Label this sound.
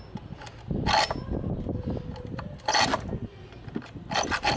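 hacksaw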